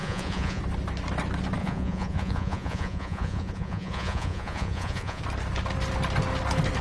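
Horse-drawn carriage on the move: hooves clip-clopping with the wheels and woodwork rattling and creaking, a little louder near the end.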